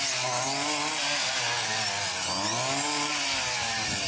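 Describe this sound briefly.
Petrol brush cutter (string trimmer) running as it cuts through tall grass and weeds.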